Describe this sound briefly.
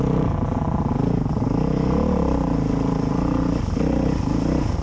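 Dirt bike engine running hard along a wooded trail, its pitch rising and falling repeatedly as the rider works the throttle and gears.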